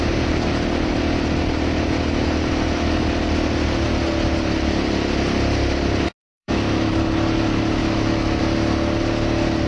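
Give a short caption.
ATV engine running steadily while riding along a road, a constant mid-pitched drone.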